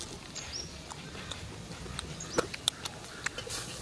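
A person chewing a bite of raw green guava: a few crisp crunches and mouth clicks, scattered and mostly in the second half, over a faint low hum.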